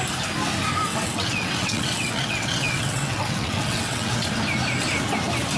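A bird calling: two runs of short, falling chirps, five or six in each, the first about a second in and the second near the end, over steady low background noise.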